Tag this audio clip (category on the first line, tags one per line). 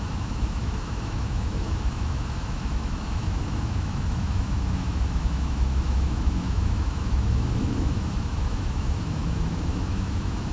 Soundscapes > Nature
nature
phenological-recording
raspberry-pi